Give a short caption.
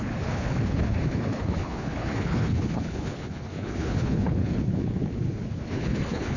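Wind buffeting the microphone over the steady wash of surf breaking on a sandy beach, rising and falling in gusts.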